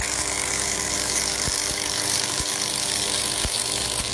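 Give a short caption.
Stick (shielded metal arc) welding: the electrode's arc crackling and sizzling steadily as it lays a fillet weld along a corner joint, over a steady electrical hum.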